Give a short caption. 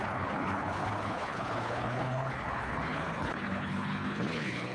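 Tuned car engines accelerating away: a quick rev blip.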